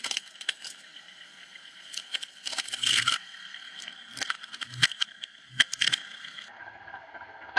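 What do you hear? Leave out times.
Car tyre rolling over a plastic toy fire truck on wet asphalt.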